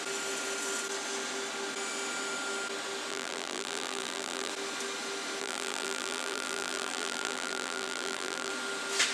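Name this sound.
TIG welder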